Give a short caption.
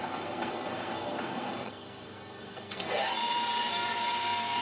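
Metal lathe turning a hardened steel stud, running with a steady motor whine and cutting noise.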